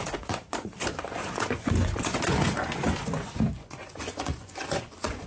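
Cardboard box being handled and a plastic mailer bag lifted out of it: crinkling plastic, rustling cardboard and a series of knocks and thunks, loudest about one and a half to two and a half seconds in.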